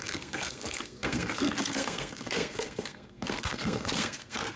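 2022 Topps Series 1 baseball card packs in silver foil wrappers crinkling and tapping as they are handled and stacked on a table, in irregular rustles and light clicks.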